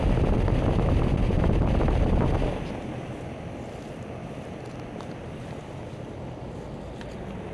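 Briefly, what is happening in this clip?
Lennox heat pump outdoor unit's three-blade fan running, its discharge air blowing straight onto the microphone as loud, crackling wind noise.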